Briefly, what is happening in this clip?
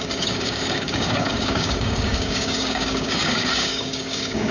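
Menzi Muck M545x walking excavator running, its demolition grapple breaking up reinforced concrete: irregular cracks, crunches and clinks of concrete chunks and steel rebar over the steady hum of the engine and hydraulics.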